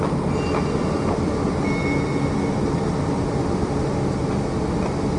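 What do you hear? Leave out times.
Steady low city rumble with a faint, even hum underneath, and a few faint short high-pitched tones now and then.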